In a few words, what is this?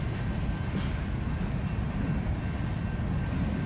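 train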